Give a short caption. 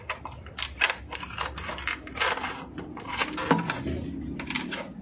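Scissors cutting into a large thin plastic water bottle: a run of irregular sharp clicks and crackles as the plastic is snipped and flexed.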